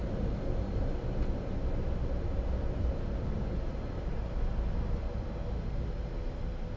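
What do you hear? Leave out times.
ATR 72's twin turboprop engines and propellers, heard from inside the cockpit during the landing rollout, with a deep rumble.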